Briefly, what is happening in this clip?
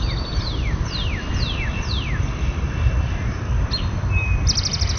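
A 105 mm electric ducted fan RC F-16 jet flying at a distance.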